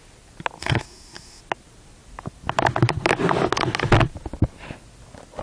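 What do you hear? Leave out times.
Small cardboard blind box in its plastic wrap being handled.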